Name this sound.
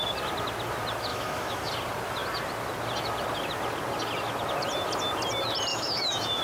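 bird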